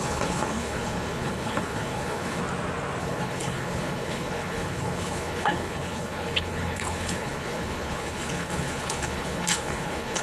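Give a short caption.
Small clicks and wet squishes of rice and adobo sauce being handled and eaten by hand, over a steady low background hum.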